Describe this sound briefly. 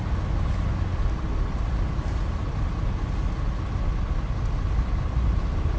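City road traffic running steadily: a continuous low rumble of engines and tyres from cars, buses and trucks.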